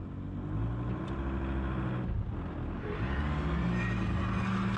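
Engine revved hard twice, its pitch climbing and then holding high, heard from inside the van's cabin: the engines straining under load as the stuck van is towed out of the mud.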